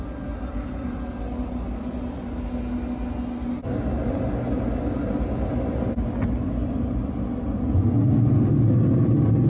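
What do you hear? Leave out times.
Pit Boss pellet smoker running, its combustion fan giving a steady hum.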